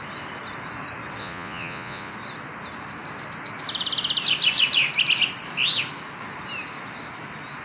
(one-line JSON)
{"title": "OHRBERG PARK, Hameln - Bird Sounds (Sound Recording Of Birds In The Park)", "date": "2021-04-20 12:07:00", "description": "Nice sunny and warm afternoon in the Ohrberg Park and birds were very happy and their voices show that! Mostly in the park are \"Common Chaffinch & Willow Warbler\" birds.\nTascam DR100-MKIII Handheld Recorder\nMikroUSI Omni directional Stereo Matched Microphones", "latitude": "52.07", "longitude": "9.35", "altitude": "103", "timezone": "Europe/Berlin"}